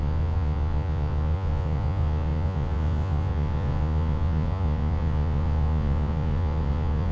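Boat engine running steadily under way, a low, even drone heard inside the wheelhouse.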